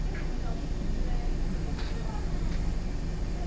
In a small Tourists Recreation Area, Cicadas sound, Very hot days